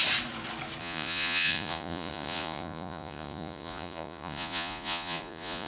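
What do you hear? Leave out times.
Crumpled brown packing paper rustling and crinkling in a cardboard snuffle box as a dog noses and digs through it for hidden treats.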